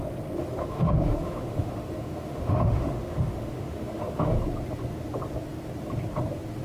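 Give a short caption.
Water slapping against a small fishing boat's hull.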